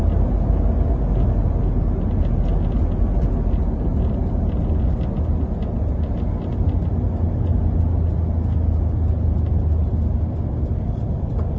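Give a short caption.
Steady low rumble of a moving vehicle: engine, road and wind noise while riding in traffic.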